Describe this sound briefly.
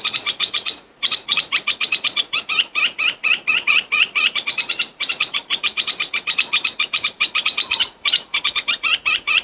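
Bulbuls chirping and singing in a fast, dense run of short chirps, broken by a few brief pauses.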